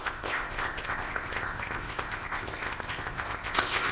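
Church congregation applauding: steady, fairly light clapping from many hands.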